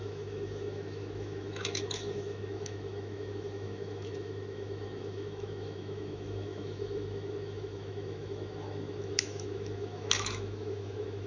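A few short, sharp snips and clicks of scissors trimming the fabric of a neckline facing, a couple near the start and two more near the end, over a steady low hum.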